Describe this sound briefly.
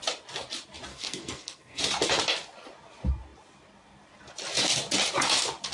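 A corgi playing tug with a flat mop pushed across a wooden floor.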